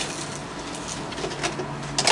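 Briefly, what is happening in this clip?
Fabric being handled and positioned at a sewing machine, with a few small clicks.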